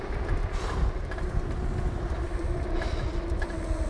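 Wind rushing over the microphone of a 3000 W 48 V e-bike at speed, with the electric motor's steady whine sinking slowly in pitch as the bike eases off.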